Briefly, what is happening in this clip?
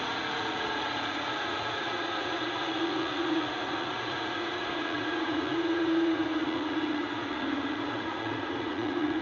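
3 hp three-phase induction motor running on a variable frequency drive, its hum and whine sliding slowly down in pitch as the drive's output frequency is turned down, with steady high tones underneath.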